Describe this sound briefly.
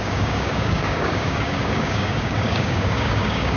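Steady low rumble of boat outboard motors idling close by, with wind on the microphone.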